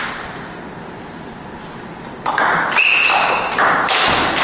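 Table tennis rally: sharp clicks of the ball striking the rackets and the table, a single click near the start, then a quick run of them in the last two seconds. A short squeak sounds about three seconds in.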